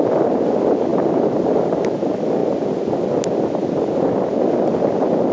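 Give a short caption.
Steady muffled rushing of wind buffeting a waterproof Contour Roam 2 action camera lying in a shallow tidal pool, heard through its sealed housing.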